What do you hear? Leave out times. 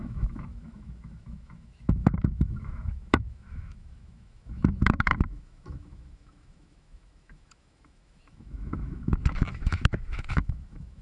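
Kayak being paddled.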